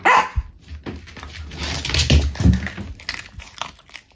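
Yorkshire terrier barking on the 'speak' command: one loud, short bark just after the start, then quieter sounds from the dog a couple of seconds later.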